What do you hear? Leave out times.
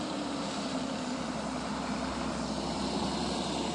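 Tracked bulldozer's diesel engine running under load as it pushes a bladeful of snow into a snow-melter pit.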